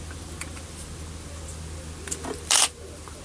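Small metal clicks from a steel shaft coupling and hex key being handled as the coupling's grub screw is tightened on the bit, with a short sharp clack about two thirds of the way through and a smaller one near the end, over a low steady hum.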